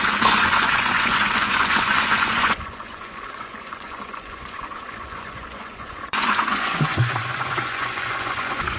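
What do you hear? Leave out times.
A run of wet cooking sounds in separate cut-together stretches: water and food being handled.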